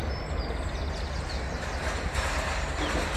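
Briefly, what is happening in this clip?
Railway station ambience: a steady low rumble of a train running nearby, with a few faint high chirps.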